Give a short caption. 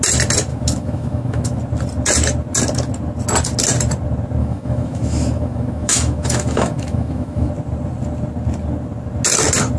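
Small toy cars dropped one after another into a plastic bin of toys, each landing with a sharp clatter against the other toys.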